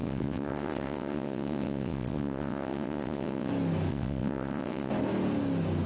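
Car engine being revved again and again: each rev climbs quickly and then sinks back down, three times about two seconds apart.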